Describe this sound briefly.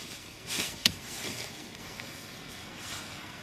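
Fabric-covered rear seat bench cushion of a Scion tC being handled and pressed into place: rubbing and shuffling.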